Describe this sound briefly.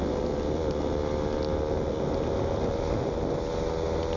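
KTM Duke motorcycle engine running through an exhaust with the baffle removed.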